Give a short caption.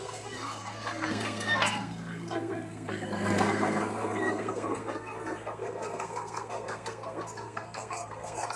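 Small Komatsu crawler bulldozer's diesel engine running steadily under load while its steel tracks clatter and the blade pushes soil and rocks.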